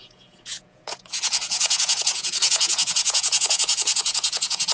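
Coarse sandpaper rubbed by hand along the edge of a chalk-painted coaster, wearing the paint back. A few single scrapes come first, then from about a second in a fast, even back-and-forth rasping at about ten strokes a second.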